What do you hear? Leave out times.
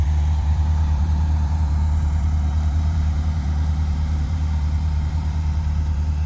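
Road roller's diesel engine running steadily with a deep, even hum.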